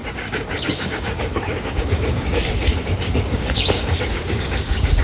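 A bird calling in two fast trills of short, high notes, about ten a second, the first about two seconds in and the second near the end, over a faint low rumble.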